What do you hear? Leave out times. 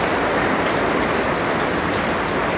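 Steady rain falling, with scattered individual drops ticking.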